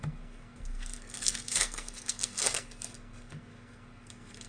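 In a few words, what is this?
card pack wrapper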